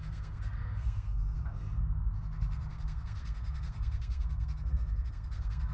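A pointed marking tool scratching and rubbing along a steel plate as a line is marked out, over a steady low hum.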